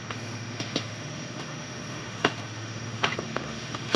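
Metal ladle clinking and scraping against the pot and bowl while chicken and dumplings are dished up: scattered sharp clicks, the loudest about two and a half seconds in and again near the end, over a steady low background hum.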